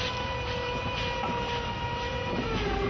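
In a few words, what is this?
electric motor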